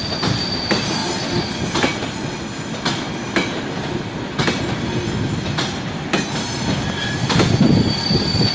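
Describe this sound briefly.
Freight train of covered sliding-wall wagons rolling past: a steady rumble of wheels with irregular sharp clacks over the rail joints.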